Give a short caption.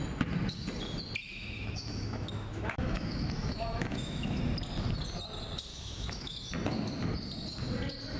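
Live game sound of indoor basketball: the ball bouncing on a hardwood gym floor again and again, with players' voices calling out, echoing in a large gymnasium.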